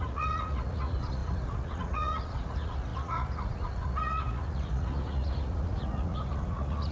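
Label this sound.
birds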